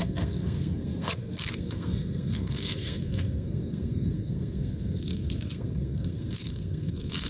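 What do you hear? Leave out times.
Shallots being cut and handled for a pot of rice: irregular sharp knife clicks and scrapes over a steady low rush.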